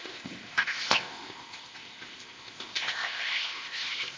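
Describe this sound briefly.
Cut pieces frying in hot oil in a large iron kadai, sizzling, while a long-handled perforated metal skimmer stirs and scrapes them.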